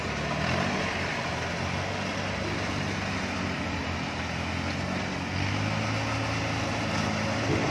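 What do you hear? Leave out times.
Diesel engines of rice harvesting machines, Kubota DC70 combine harvesters and a small tracked carrier, running together as a steady drone whose pitch shifts as the machines move.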